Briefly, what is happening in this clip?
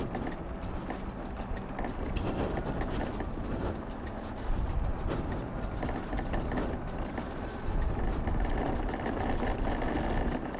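Revolt RV400 electric motorcycle being ridden.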